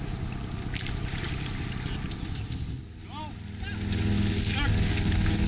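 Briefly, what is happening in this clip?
Outdoor field sound by a river: wind on the microphone, water and indistinct voices, with a few knocks, changing abruptly several times.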